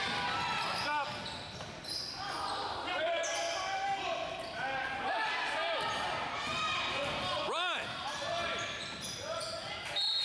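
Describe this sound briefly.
Basketball dribbled and bounced on a hardwood gym floor during a game, with shouting voices of players and spectators echoing in a large hall.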